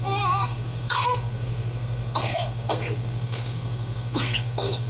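A baby coughing and gagging in several short bursts, brought on by sticking his fingers down his throat. There is a brief wavering baby vocalisation just before the first cough, all over a steady low hum.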